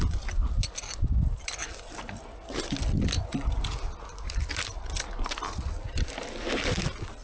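Irregular crunches, knocks and scrapes of wood being handled and moved about, with no chainsaw running.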